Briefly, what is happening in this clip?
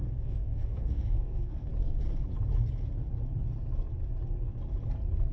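Fiat Panda 4x4 driving on a snow-packed road, heard from inside the cabin: a steady low rumble of engine and tyres, with occasional light knocks.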